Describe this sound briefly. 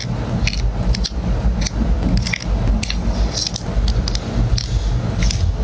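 Close-miked handling of small puzzle pieces.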